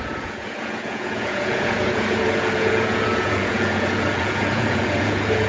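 Floor-standing Daikin 5 PK air-conditioner indoor unit running, its blower giving a steady airy hiss with a low, even hum.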